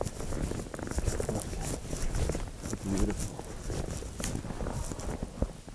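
Footsteps crunching and scuffing on snow-covered rock, in irregular steps, with a brief murmur of a voice about two and a half seconds in.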